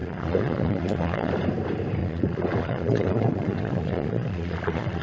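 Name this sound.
boat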